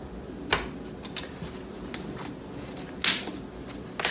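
Sharp clicks and taps of a measuring spoon and spice jar against a glass mixing bowl as paprika is measured out: about five separate clicks, the loudest about three seconds in.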